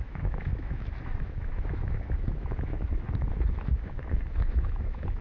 Vyžuonos, Lithuania, flooded river underwater
it is interesting to visit the same sound places in different seasons. underwater of flooded river in springtime
12 March 2019